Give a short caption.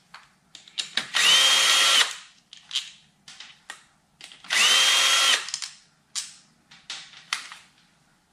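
Ryobi cordless drill backing out the clutch-cover screws on a Ducati 400SS engine.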